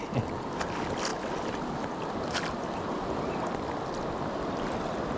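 Steady rush of a fast-flowing river, an even wash of water noise with a couple of faint brief ticks.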